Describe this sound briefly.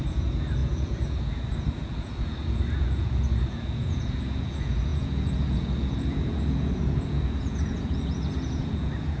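Open-air meadow ambience.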